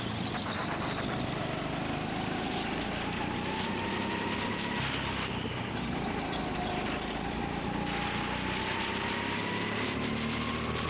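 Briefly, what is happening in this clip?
Go-kart motor heard from on board during a race, its whine climbing steadily in pitch as the kart speeds up and dropping sharply as it slows for corners, over and over, with a steady rush of noise beneath.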